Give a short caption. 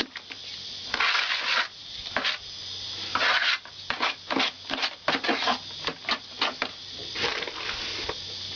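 Powdered tile adhesive being scooped from its paper bag and worked by hand in a plastic bucket: irregular scraping, crunching and patting, over a steady high hiss.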